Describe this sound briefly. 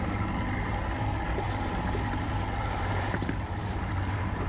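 Boat's outboard motor running steadily underway, with the wake churning and water rushing past the hull.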